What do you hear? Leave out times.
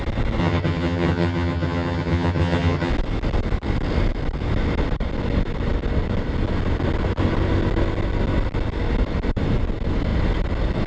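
Honda TMX 125 single-cylinder four-stroke engine running at cruising speed, heard through steady wind rush on the microphone. The engine note holds steady.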